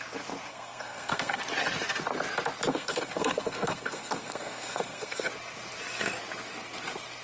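Borescope probe being worked through the oxygen-sensor port into a catalytic converter, making a run of light clicks and scrapes that is busiest a second and a half to four seconds in, with a few more later.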